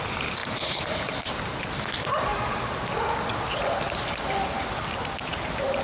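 Several cats crunching dry kibble from a metal tray: irregular crisp crunches and clicks, some louder than others.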